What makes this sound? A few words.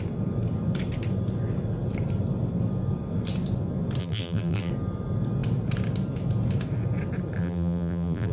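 selfie stick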